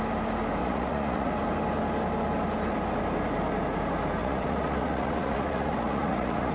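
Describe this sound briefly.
Diesel-electric locomotives, among them an EMD R150-class unit, running steadily as they roll slowly past: a low engine drone with several steady tones over it.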